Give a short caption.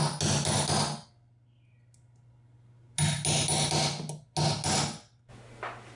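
Small hammer tapping a steel pin punch to drive the tiny fixing pins of metal nameplates into a cast-aluminium tool housing. The tapping comes in about seven quick runs of rapid light blows, with short pauses between runs.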